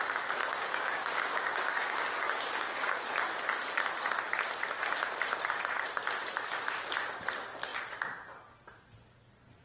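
Audience applauding, many people clapping at once; the applause dies away about seven and a half seconds in, leaving only a faint low room hum.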